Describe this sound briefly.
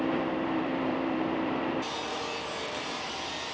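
Stand-on leaf blower running, a steady rush of air over a low engine hum.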